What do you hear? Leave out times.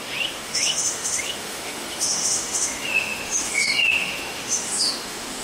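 Many small birds chirping and singing in quick, short, overlapping calls over a steady faint outdoor hiss.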